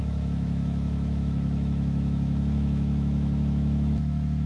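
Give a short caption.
2022 Toyota Tundra's twin-turbo V6 on a cold start through an aFe Vulcan stainless cat-back exhaust: just after it fires.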